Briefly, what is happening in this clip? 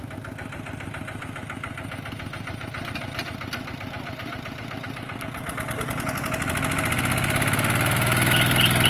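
Single-cylinder diesel engine of a two-wheel walking tractor idling.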